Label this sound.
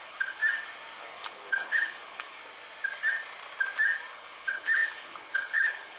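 parakeet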